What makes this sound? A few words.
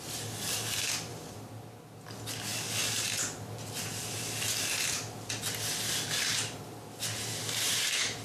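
hairbrush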